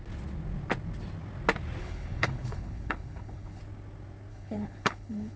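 Raw chicken feet being set down one at a time into a plastic storage container: about six sharp taps, roughly a second apart.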